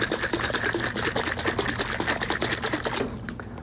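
Corn syrup and water sloshing inside a capped clear bottle shaken hard by hand to mix them, a rapid even rhythm of sloshes that stops about three seconds in.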